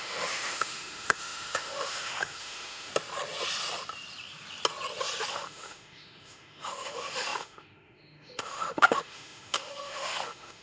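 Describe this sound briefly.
Boiled vegetables hitting hot oil in a metal karahi.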